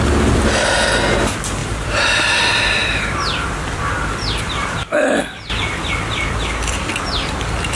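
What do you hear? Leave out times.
Outdoor ambience with a steady low hum.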